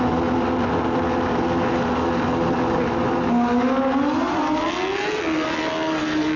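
Pro Xtreme drag bike engine held at steady revs on the start line, then launching about three and a half seconds in: the pitch climbs, drops back once and climbs again, with a high whistle rising over it.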